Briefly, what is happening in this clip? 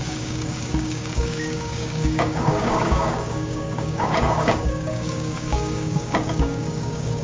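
Diced onion and mushrooms sizzling in a hot non-stick frying pan, a steady frying hiss.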